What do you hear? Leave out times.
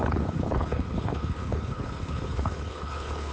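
Motorcycle engine running steadily while riding.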